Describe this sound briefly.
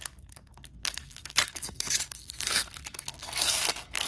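A trading-card booster pack's foil wrapper being crinkled and torn open by hand.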